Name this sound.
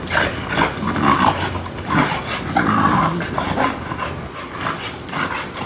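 dog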